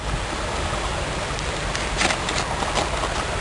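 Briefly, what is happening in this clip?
Small hand trowel digging into a dirt bank: irregular sharp scrapes and clicks of the blade in soil and grit, over a steady rushing background noise.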